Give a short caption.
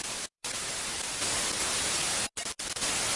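Loud static hiss in several stretches, starting and stopping abruptly with short dead-silent gaps between them.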